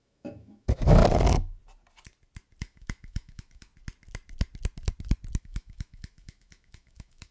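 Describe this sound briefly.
Spray bottle misting water onto a model skull sitting on the microphone: about a dozen short sprays.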